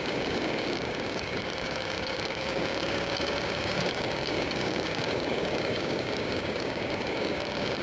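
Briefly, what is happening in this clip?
Motorcycle running at road speed.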